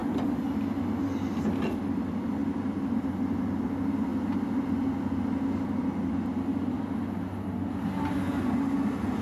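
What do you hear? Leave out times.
Hyundai 215L crawler excavator's diesel engine running steadily under load as it digs and swings.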